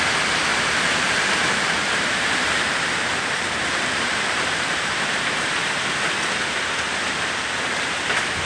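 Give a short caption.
Steady rain falling on tree foliage: an even, continuous hiss.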